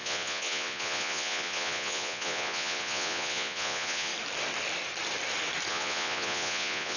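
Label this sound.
dance steps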